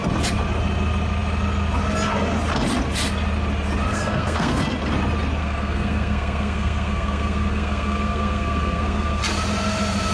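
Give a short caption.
Front-loading garbage truck with an automated cart carrier: its engine runs steadily while the hydraulics whine and the lift arm tips wheelie bins, with repeated loud clanks and bangs of bins and metal and a hiss of air brakes.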